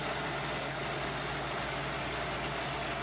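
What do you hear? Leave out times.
Tracked rice combine harvester running steadily while cutting and threshing rice, its engine and threshing machinery giving a loud, continuous drone with a steady low hum.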